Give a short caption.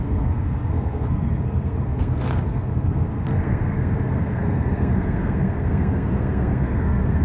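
Steady road and engine rumble heard inside a taxi cruising at highway speed.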